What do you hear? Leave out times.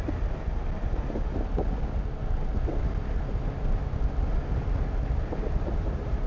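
Motorcycle riding at speed.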